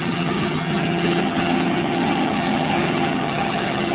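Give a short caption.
JCB 535-125 telehandler's diesel engine running while the raised boom is lowered and retracted.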